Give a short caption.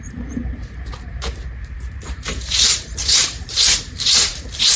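Straw broom sweeping a concrete yard.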